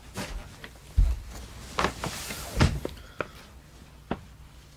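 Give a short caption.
Paper rustling and crinkling as a bundle of papers and other things are taken out and handled, with scattered knocks and bumps.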